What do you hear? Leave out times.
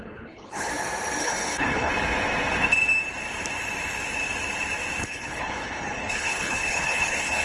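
Metal lathe cutting a steel flange, the spindle running under load.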